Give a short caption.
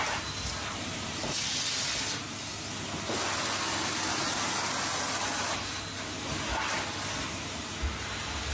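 Henry cylinder vacuum cleaner running, its suction a steady rushing hiss.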